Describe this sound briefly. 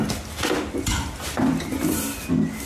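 Air-cooled 1930s Bamford hit-and-miss stationary engine being turned over by hand at its flywheels without firing.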